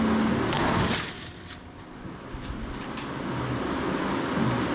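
A single gunshot about three quarters of a second in, sharp with a short ringing tail, followed by a few faint clicks.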